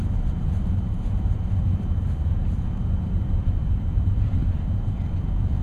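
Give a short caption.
Wind buffeting the camera microphone outdoors, a steady low rumble with no other distinct sound.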